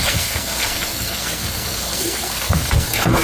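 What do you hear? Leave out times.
Kitchen tap running steadily onto raw duck pieces in a plastic colander in a stainless steel sink as hands rinse the meat.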